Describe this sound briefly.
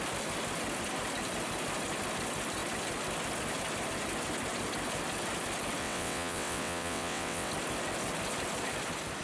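Old John Deere tractor running steadily under load, driving a pull-type corn picker whose elevator chain carries picked ears up into the wagon, with a dense machinery clatter.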